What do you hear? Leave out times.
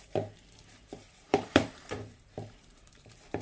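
Hands kneading soft, oily dough in a plastic bowl.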